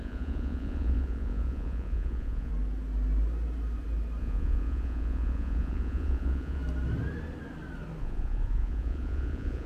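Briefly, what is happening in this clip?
A distant siren wailing slowly up and down over a loud, uneven low rumble.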